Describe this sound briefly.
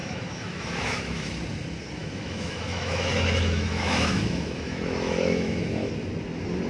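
Toyota Wigo's engine running while the car is driven, over steady road noise. The revs rise and drop several times as it accelerates.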